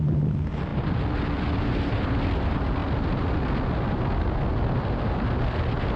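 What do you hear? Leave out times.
Heavy wind rushing over the microphone of a Bajaj Pulsar 180F ridden flat out at highway speed, with the motorcycle's engine running steadily underneath.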